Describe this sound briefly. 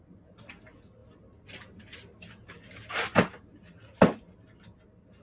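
Rustling and light clatter of papers and objects being handled and shifted on a wooden shelf.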